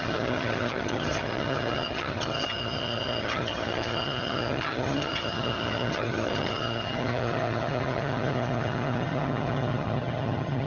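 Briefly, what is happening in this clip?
Surface grinder's abrasive wheel grinding a steel knife blank flat.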